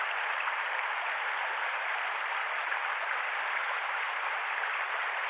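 Shallow mountain stream running over rocks: a steady, even hiss of flowing water.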